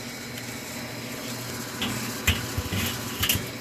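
A steady low hum, then several short knocks and low thumps in the second half as the lid of a Weber Smokey Mountain smoker is handled and set back on.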